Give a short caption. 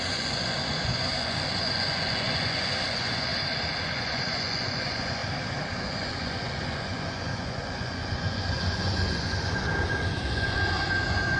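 Airliner jet engines at high power.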